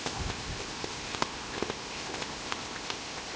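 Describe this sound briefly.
Steady rain: a constant hiss with scattered sharp taps of single drops landing close by.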